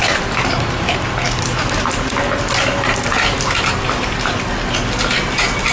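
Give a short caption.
A pit bull chewing and gnawing on a cow's foot: irregular crunches and sharp clicks of teeth on hide and bone.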